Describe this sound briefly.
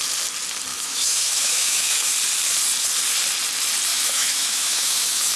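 Pork chops frying in hot rapeseed oil and butter in a frying pan.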